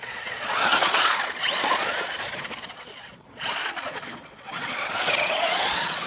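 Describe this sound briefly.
RC buggy's motor whining in repeated surges as it speeds up and slows down.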